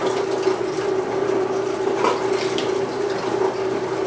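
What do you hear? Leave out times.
Belt-driven motorized No. 32 meat grinder running steadily, an even motor hum as it grinds cubes of pork, with a few faint clicks scattered through.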